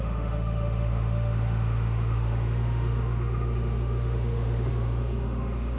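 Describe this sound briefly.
Diesel engine of a JCB backhoe loader running close by, a steady low note that shifts suddenly in level and pitch a few times.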